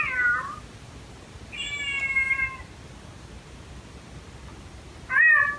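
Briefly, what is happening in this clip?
Cats meowing.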